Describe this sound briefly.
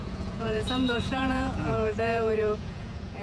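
A woman talking inside a car's cabin, with the car's steady low hum underneath her voice.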